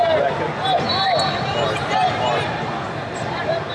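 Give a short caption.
Wrestling arena ambience: voices shouting from around the mats, with sudden thuds and scattered short high-pitched tones.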